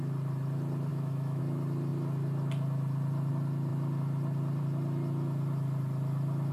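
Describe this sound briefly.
BMW E46 M3's S54 straight-six idling steadily through a Trek titanium exhaust.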